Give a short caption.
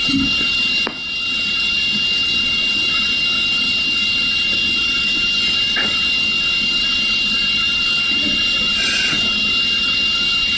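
Steady hiss with a constant high-pitched tone running through it, broken by a few faint clicks.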